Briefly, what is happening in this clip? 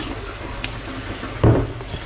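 Hands mixing diced raw goose meat through a honey soy marinade in a plastic tub: small scattered clicks and crackle.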